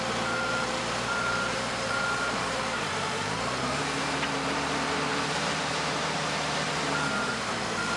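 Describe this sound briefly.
Komatsu D39PX crawler dozer's diesel engine working under changing load.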